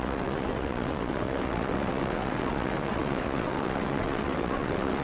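Steady rush of fast, turbulent river water in rapids, an even roar of noise with no breaks.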